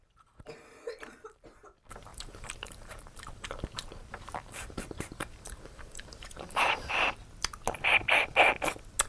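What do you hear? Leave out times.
Close-miked chewing and biting of chicken curry and rice eaten by hand: mouth sounds and many sharp clicks.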